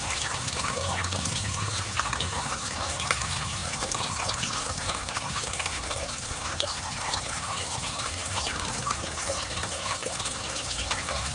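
Small pond fountain spraying water that falls back onto the pond surface: a steady splashing trickle.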